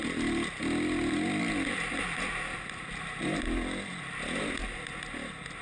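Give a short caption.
A Honda CRF motocross bike's single-cylinder four-stroke engine revving up in repeated surges and backing off between them while being ridden hard. Scattered sharp knocks come between the surges.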